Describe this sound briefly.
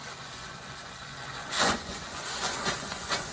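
Fireworks lances and their black-match fuse igniting.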